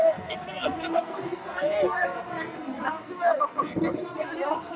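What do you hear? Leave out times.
Overlapping shouting voices of coaches and spectators at a jiu-jitsu match, a crowd babble with no single clear speaker.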